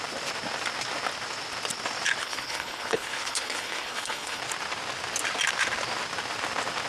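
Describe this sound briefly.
Small clicks and rustles of wires and crimped spade terminals being handled and pushed onto the generator's switch panel.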